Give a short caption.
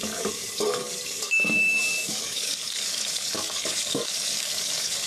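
Rohu fish curry in masala sizzling and frying in a metal kadai, with a metal spatula scraping and knocking against the pan now and then as it is stirred.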